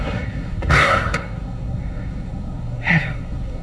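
Breathy exhales from a person, like a short gasping laugh, about a second in and again near the end, over a steady low hum inside a car.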